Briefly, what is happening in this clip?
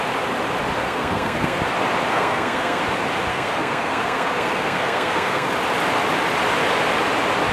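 Steady rushing noise, even and unbroken, with no distinct events.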